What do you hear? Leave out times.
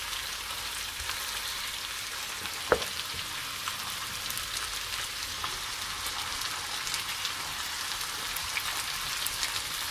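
Chicken pieces and tomato halves frying in oil in a non-stick pan: a steady sizzling hiss, with a few short knocks of the spatula stirring against the pan.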